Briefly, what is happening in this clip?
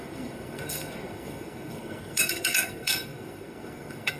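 Metal spoon clinking against a china bowl: a faint tap.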